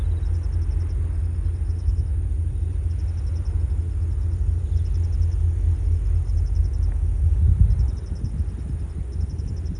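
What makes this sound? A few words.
insects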